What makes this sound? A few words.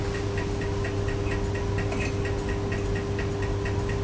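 ticking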